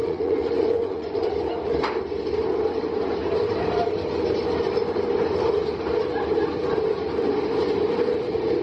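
Big Thunder Mountain Railroad mine-train coaster cars running along the track, a steady loud rumble with a single sharp clack about one and a half seconds in.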